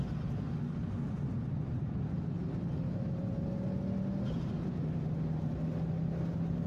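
Ford Focus ST Mk2 turbocharged five-cylinder engine running under way, heard from inside the cabin, with the loud intake noise of an aftermarket Group A induction kit in place of the standard airbox. The engine note is steady, shifting slightly in pitch around the middle.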